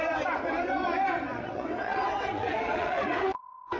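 Voices talking, then near the end a short, steady, high beep with all other sound cut out: a censor bleep covering a spoken word.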